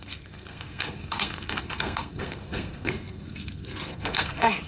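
A handful of light, sharp clicks and taps from a plastic L.O.L. Surprise ball being handled and worked open, two close together near the end.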